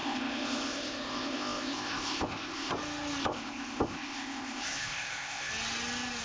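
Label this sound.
circular saw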